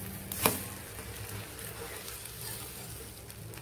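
Egg-coated chapati sizzling on a hot nonstick tawa as it is flipped and pressed down with a steel spatula, with a single sharp knock about half a second in.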